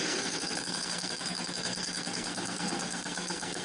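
A hand-spun VCR drum motor on a Bedini SSG pulse circuit, coasting down. It gives a fast run of faint, even ticks that gradually slows.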